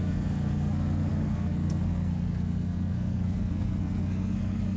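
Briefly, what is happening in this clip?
Vintage flatfender Jeep engine running steadily.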